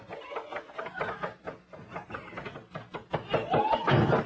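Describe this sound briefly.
A large wicker clothes hamper being shoved and swung about.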